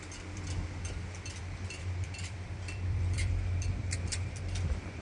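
Wind buffeting the microphone, a steady low rumble, with many light irregular clicks and clinks over it.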